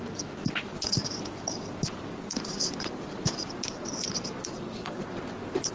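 Scattered sharp clicks and taps, roughly two or three a second at irregular spacing, dying away about five and a half seconds in.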